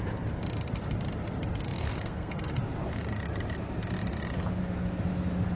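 Boat motor running at a steady speed: a continuous low mechanical hum with noise that gets a little stronger about four and a half seconds in, under gusty rushing noise.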